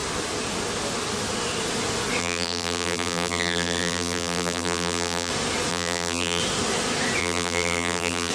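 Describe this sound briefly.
Steady hum of a mass of honey bees buzzing, with faint short high chirps now and then.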